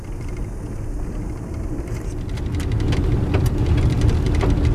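Car driving on a gravel road, heard from inside the cabin: a steady low rumble of tyres and engine, with small stones ticking against the car, the ticks coming thicker from about two seconds in.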